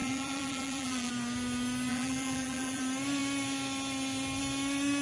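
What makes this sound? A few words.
electric motor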